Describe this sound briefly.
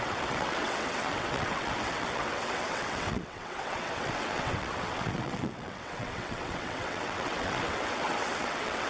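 Floodwater of the River Thames rushing through weir gates, a steady loud rush of churning water, with wind buffeting the microphone.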